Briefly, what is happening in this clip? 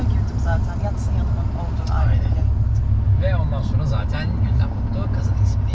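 Talking inside a moving car's cabin over the steady low rumble of the engine and tyres on the road.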